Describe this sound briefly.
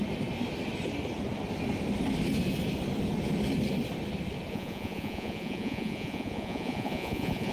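Express train running through a station at speed.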